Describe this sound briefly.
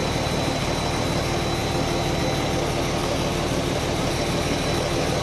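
A large engine running steadily throughout.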